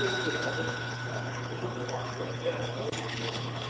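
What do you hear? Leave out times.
Several small mechanical contraptions built from Lego, K'Nex and Meccano running together, heard as a steady low hum with irregular sharp clicks and knocks from their moving parts. A few short high-pitched tones come and go, with voices in the background.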